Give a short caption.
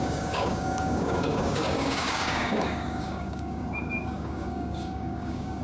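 A Kotoden Kotohira Line electric train standing at a platform.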